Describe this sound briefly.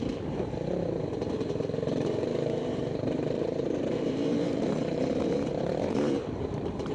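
Enduro dirt bike's engine running and being revved on and off as it is ridden along a rough trail, its pitch rising and falling with the throttle.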